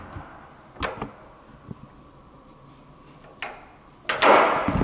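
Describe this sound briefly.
Front door being opened.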